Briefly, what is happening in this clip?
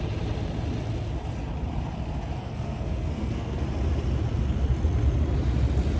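Automatic car wash machinery running over the car, a loud steady rush heard from inside the cabin.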